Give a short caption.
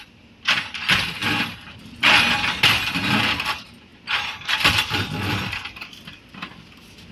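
Concrete and brick rubble cracking, clattering and crunching in a long string of sharp breaks as a JCB 3DX backhoe's bucket tears down a house's slabs and walls.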